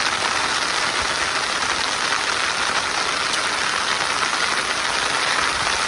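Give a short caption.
Steady monsoon rain falling, an even hiss of drops with a few faint patters.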